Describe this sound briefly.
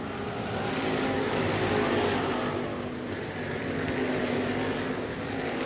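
Dirt track race cars running laps, their engines swelling and fading as they come past again and again.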